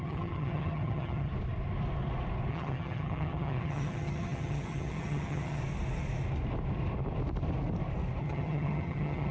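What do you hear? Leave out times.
Steady rush of wind and road noise from a road bike descending fast. A high hiss cuts in and out several times over it.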